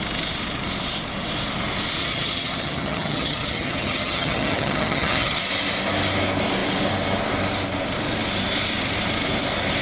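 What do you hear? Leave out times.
MH-139 Grey Wolf helicopter running on the ground as it taxis, its turboshaft engines and main and tail rotors making a steady noise.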